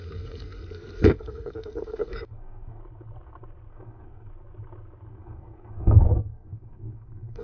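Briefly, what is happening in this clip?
Muffled underwater noise picked up through a waterproof action-camera housing: water rushing and sloshing, changing abruptly several times between clips.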